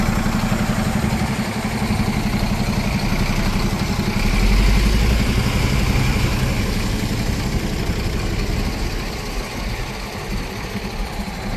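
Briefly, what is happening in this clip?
A gas tanker truck's engine idling steadily with a low, even note.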